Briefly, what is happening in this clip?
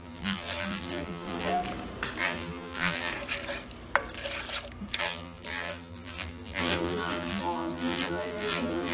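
Pasta shells being stirred with a spoon in a cast-iron skillet of simmering sauce: wet sloshing and bubbling, with scattered clicks of the spoon against the pan and a low steady hum underneath.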